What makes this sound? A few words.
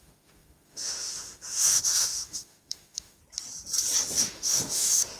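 rubbing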